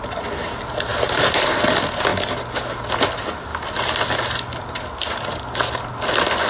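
Plastic cookie bag crinkling in the hands as it is turned over, a scatter of short, irregular crackles from about a second in.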